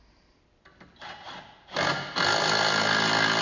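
Cordless power tool spinning in the belt tool's bolt on a Can-Am Maverick X3's secondary clutch, which spreads the clutch open to take a new drive belt. After a few light knocks, it gives a short blip about halfway in, then runs steadily and loudly.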